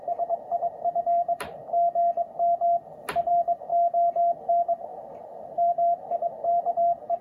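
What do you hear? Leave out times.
Medium-speed Morse code from a Yaesu FTDX-10 HF transceiver: a single-pitch tone keyed on and off in dots and dashes over a narrow band of receiver hiss, as contest contacts are exchanged. A few sharp clicks cut through now and then.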